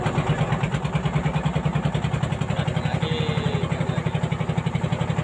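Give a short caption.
Inboard engine of a wooden fishing trawler running steadily under way, with a rapid, even pulse.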